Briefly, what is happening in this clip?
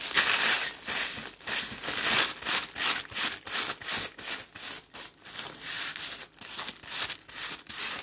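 A clear plastic bag worn over a hand crinkles in quick, irregular rubbing strokes as it smooths a paper napkin flat onto a glue-coated terracotta pot.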